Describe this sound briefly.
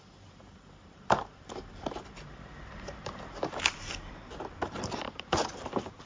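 A cardboard toy box with a plastic window, holding a set of wooden train cars, being picked up and turned over in the hands: scattered taps, knocks and rustles.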